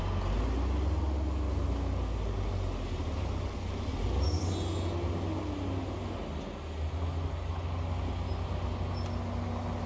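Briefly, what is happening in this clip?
Heavy diesel earthmoving machinery running under load.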